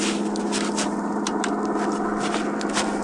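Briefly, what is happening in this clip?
Scattered light crackles and crunches over a steady hum.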